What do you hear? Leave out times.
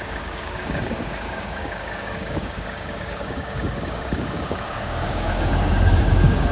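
1979 Mercedes-Benz 300SD's 3.0-litre turbo-diesel inline-five idling.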